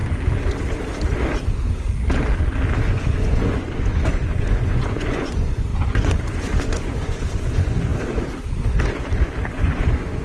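Mountain bike riding fast down a dirt singletrack: wind buffeting the microphone and tyres rumbling on the dirt, with scattered knocks as the bike hits bumps.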